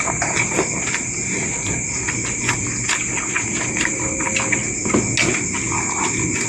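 Steady high chirring of crickets with faint scattered clicks and rustles of people eating by hand from plastic plates and a metal rice pot, a brief rustle at the start and a sharper click about five seconds in.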